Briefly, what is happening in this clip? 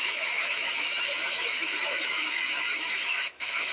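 Heavy rain pouring steadily, a dense even hiss.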